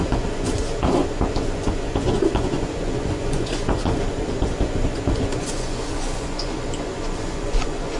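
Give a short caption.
Scattered small clicks and knocks of handling over a steady low room hum.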